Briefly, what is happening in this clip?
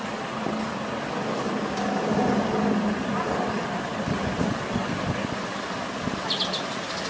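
Engine of a parked Toyota van ambulance idling steadily, with a few short high chirps now and then.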